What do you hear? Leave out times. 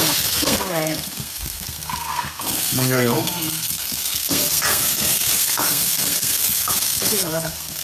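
Onions and green chillies sizzling as they fry in hot oil in a steel wok. A ladle stirs them in repeated strokes that scrape against the pan. The sizzle starts loudly as the first chopped ingredients hit the oil.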